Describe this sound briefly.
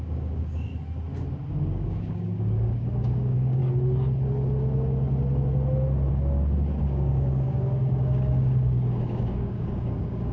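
Ride noise inside a 2004 New Flyer DE40LF diesel-electric hybrid bus: the Cummins ISL diesel gives a steady low hum that steps up and down between a few fixed levels. Over it the Allison E Drive hybrid system makes a whine that rises as the bus speeds up and falls as it slows.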